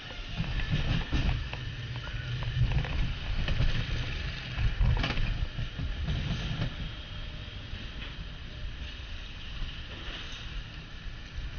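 Wild mouse roller coaster car running on its steel track as it leaves the station and starts climbing: a low rumble and clatter of the wheels, with heavy knocks about three and a half and four and a half seconds in. It then settles into a steadier, quieter rattle.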